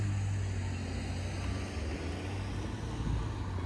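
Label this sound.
vehicle engine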